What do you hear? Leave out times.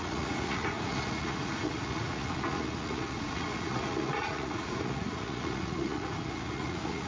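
Single-drum road roller's diesel engine running as its steel drum rolls over loose crushed stone: a steady mechanical rumble with a rattle and a few sharp knocks.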